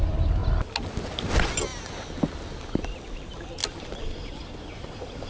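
Handling of a baitcasting rod and reel in a kayak: a low rumble that stops about half a second in, then a few sharp clicks and knocks, the sharpest about three and a half seconds in.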